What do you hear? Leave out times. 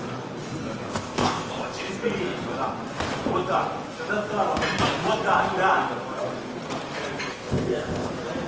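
Boxing-match ambience.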